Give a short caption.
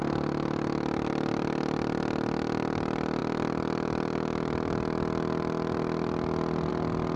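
Husqvarna 701 Supermoto's single-cylinder engine through a Wings aftermarket exhaust, running under steady throttle while riding.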